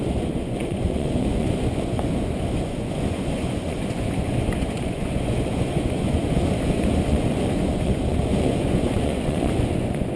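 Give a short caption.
Mountain bike rolling down a dirt fire road: a steady low rumble of wind buffeting a helmet-mounted camera's microphone and tyres running over dirt.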